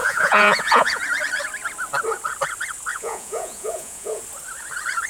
Zákoutí, Blatno, Czechia - Bílina soundscape
the Bilina creek next to the farmhouse with geese, chicks, cars and cows and a dog and electromagnetic pollution.
Ústecký kraj, Severozápad, Česko, 4 August 2019, 12:26